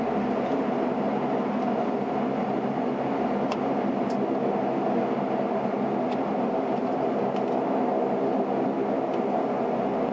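Cabin drone of a Saab 340B's twin turboprop engines and propellers at taxi power, heard from inside the passenger cabin: a steady hum of several layered tones over a rushing noise, with a few faint ticks partway through.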